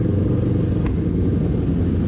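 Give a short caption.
Yamaha R15 v3's 155 cc single-cylinder engine running steadily at road speed, heard from on the bike.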